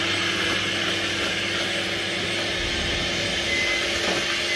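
Electric hand mixer running steadily, its beaters whipping thawed evaporated milk in a plastic bowl.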